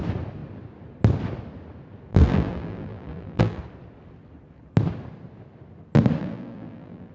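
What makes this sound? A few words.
fireworks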